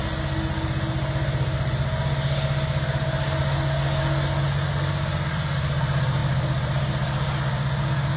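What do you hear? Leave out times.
Norfolk Southern freight train's diesel locomotives running steadily as the train moves away down the line, with the engine sound slowly easing off.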